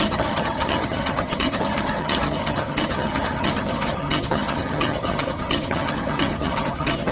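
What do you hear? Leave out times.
Inkjet all-in-one printer making a copy: the print-head carriage shuttles back and forth with rapid ticking and a steady whir as the paper advances.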